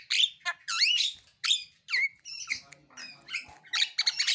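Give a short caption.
Javan myna singing a long, varied run of whistles, squawks, chirps and rapid repeated notes, its mimicked 'isian' phrases. A few dull thumps come through.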